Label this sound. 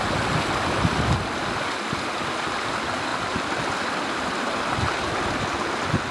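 stream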